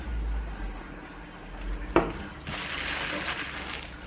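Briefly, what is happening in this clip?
Handling noise from unpacking a small USB plasma ball: two sharp plastic clicks as its ribbed base and USB cable are handled and the ball is set down on the table.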